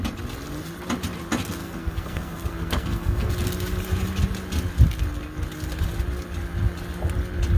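Small electric tractor's 2.5–3 kW moped-type electric motor and 16:1 gear reduction whining as it drives along a crop row. The pitch rises as it gets going and then wavers with speed, over a low uneven rumble and scattered clicks and knocks from the drive and the cultivator in the soil.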